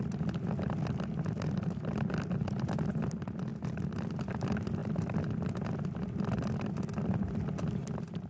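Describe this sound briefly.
Steady rumble and rattle picked up by a bicycle-mounted camera while riding along a road, with many small knocks throughout from road vibration.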